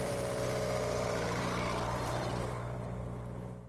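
Nuffield tractor engine running steadily as the tractor drives past close by, then fading away as it moves off.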